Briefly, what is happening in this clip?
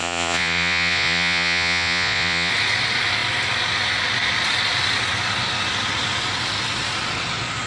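Caterpillar motor grader's diesel engine running as the grader works past close by, growing steadily louder.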